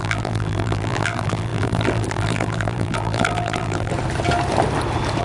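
Pickup truck engine running at low speed while it moves an empty boat trailer on a concrete launch ramp, with frequent small clinks and rattles from the trailer and water at the ramp.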